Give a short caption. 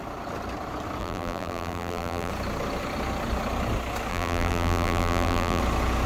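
Iveco Trakker hooklift truck's diesel engine idling steadily.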